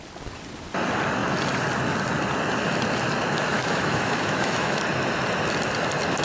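A piece of fish frying in hot oil in a small pan on a gas-canister camp stove: a steady sizzle that starts suddenly about a second in.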